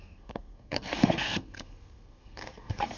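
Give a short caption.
A cardboard shipping case of hockey card boxes being opened by hand: the cardboard scrapes and tears in irregular bursts.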